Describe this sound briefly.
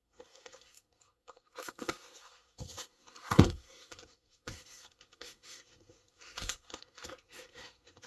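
Tearing and crinkling of wrapping, with scattered clicks and knocks.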